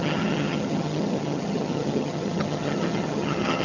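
Steady rushing wind noise over the camera microphone, with a low steady hum under it. Two brief hissy bursts come just after the start and again near the end.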